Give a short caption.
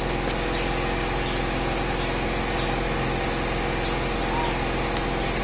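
A steady mechanical hum, like a motor or engine running, with faint short high chirps now and then.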